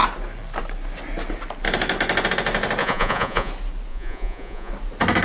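Door of an old wooden wardrobe creaking on its hinges as it is moved, a fast rattling creak of under two seconds about one and a half seconds in and a shorter one near the end. A couple of light knocks come just before.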